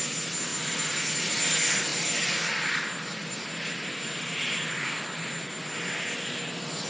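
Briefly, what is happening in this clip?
Marine One, a Sikorsky VH-3D Sea King helicopter, running its turbine engines on the ground.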